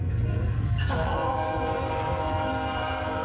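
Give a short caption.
A GE ES44C4 diesel locomotive, BNSF 6818, sounds its Nathan K5HL five-chime air horn for a grade crossing.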